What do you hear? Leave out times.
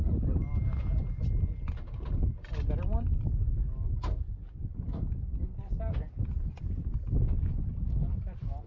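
Wind rumbling on the microphone, with indistinct men's voices scattered throughout.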